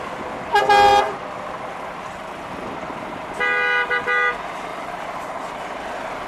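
Truck horns sounding: one short blast about a second in, then a few seconds later another horn given in three quick toots, one longer and two short. The horns carry several tones at once.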